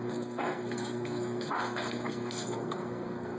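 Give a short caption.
Dog and kitten playing under a weight bench: a few short knocks and bumps.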